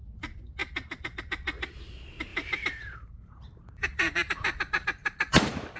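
Ducks quacking in two rapid runs, with a falling note between them. About five and a half seconds in, a shotgun fires loudly, and a second report follows about half a second later.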